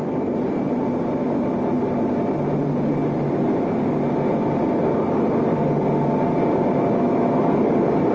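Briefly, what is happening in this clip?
Steady machinery roar of an industrial heat-treatment hall running gas-carburizing bell furnaces: a dense, even rumble with a few steady humming tones over it.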